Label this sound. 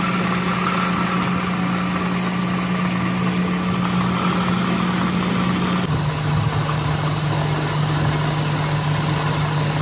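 lathe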